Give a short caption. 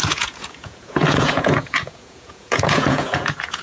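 Irregular plastic clatter and rustling as the drawers of a small plastic three-drawer storage organizer are pulled out, handled and slid back, with crinkling of plastic packets. The sounds come in short clusters separated by brief pauses.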